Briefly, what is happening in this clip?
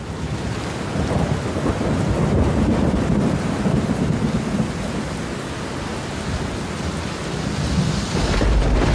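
Thunderstorm: steady rain with rolling thunder.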